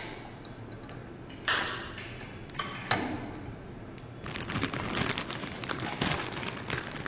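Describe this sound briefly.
Clear plastic wrapping film crinkling and rustling as it is handled, in irregular sharp crackles with several louder bursts.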